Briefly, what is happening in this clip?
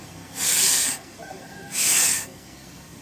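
A person blowing four hard puffs of breath onto the small fan of a wind-powered LED strip light to spin it and light the LEDs. Each blow is a short hiss.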